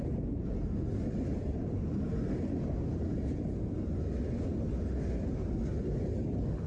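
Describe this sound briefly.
A diesel freight locomotive passes right beside the microphone.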